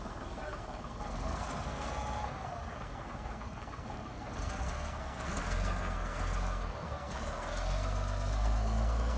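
Double-decker bus's diesel engine pulling away and driving off, its low rumble growing louder over the last few seconds.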